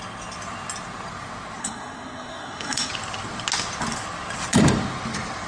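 A few light clicks and clinks of wire and small hand tools being handled, with one louder knock about four and a half seconds in.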